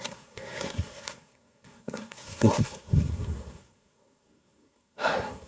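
A man's breathy sighs and exhales, with scuffing on dry grass, in a few uneven bursts and a second-long silence just before the last one.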